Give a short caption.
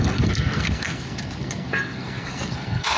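A shovel scraping and turning wet concrete mix against a concrete floor as it is mixed by hand.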